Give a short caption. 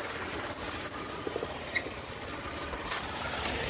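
Motor scooter running, a steady low rumble.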